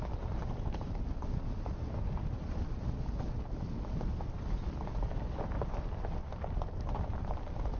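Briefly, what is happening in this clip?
Car driving on a gravel road: a steady low rumble of tyres rolling over loose stones.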